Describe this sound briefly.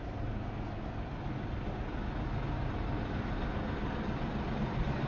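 Large coach bus idling close by: a steady low engine rumble with a broad hiss.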